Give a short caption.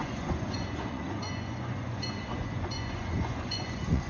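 Miniature zoo ride train running slowly along its track toward the station, its locomotive giving a steady low hum.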